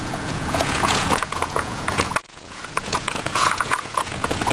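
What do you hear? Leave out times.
Guinea pigs gnawing and crunching raw carrot close to the microphone: quick, irregular crisp clicks of small bites.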